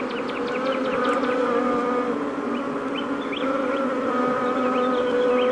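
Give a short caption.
Bees buzzing: a steady, wavering swarm hum with single bees' buzz rising and falling in pitch as they pass.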